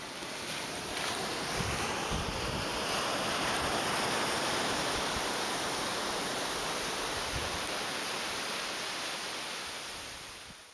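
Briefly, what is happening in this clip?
Steady rush of surf and wind blowing across the microphone on an open sand beach.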